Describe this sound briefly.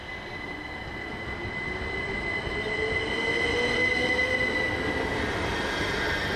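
Class 379 Electrostar electric multiple unit pulling away and accelerating past, its traction motors whining in a rising pitch over the running noise of wheels on rail, with a steady high whine above.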